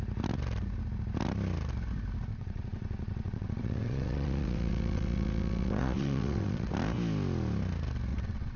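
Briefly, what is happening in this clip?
Yamaha Ténéré 700's parallel-twin engine, warm, idling through a Yoshimura RS-12 slip-on muffler run without its spark arrestor or baffle.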